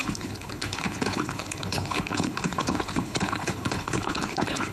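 Kitten suckling on a small feeding bottle: quick wet smacking clicks, about two or three a second.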